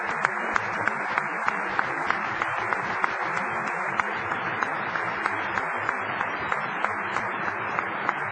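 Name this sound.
applause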